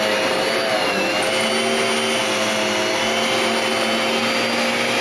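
Canister vacuum cleaner motor running steadily, with a high whine over its rushing airflow.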